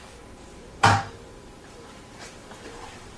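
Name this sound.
knock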